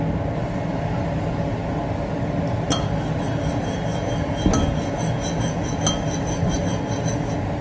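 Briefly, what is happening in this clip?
Metal spoon clinking against a ceramic coffee mug while creamer is stirred in.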